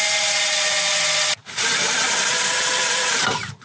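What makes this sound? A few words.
drill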